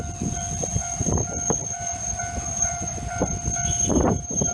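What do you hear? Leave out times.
Hankai Tramway tram rumbling through a level crossing, its wheels knocking irregularly over the rail joints.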